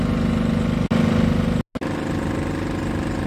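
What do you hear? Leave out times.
Scania R 500 tractor unit's 13-litre straight-six diesel engine idling steadily, heard close up from beside the chassis.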